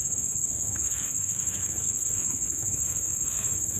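Insects chirring in a steady, high-pitched chorus with a fast pulsing trill.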